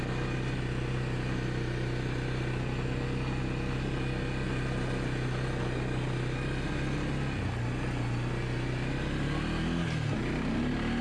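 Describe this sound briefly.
Honda FourTrax 300 ATV's single-cylinder four-stroke engine running while riding.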